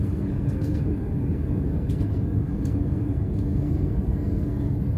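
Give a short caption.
A BLS RABe 515 electric double-deck multiple unit running at speed, heard from the driver's cab: a steady low rumble of wheels on rail under a steady hum, with a few faint clicks.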